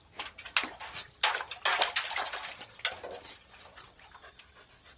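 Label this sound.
water splashing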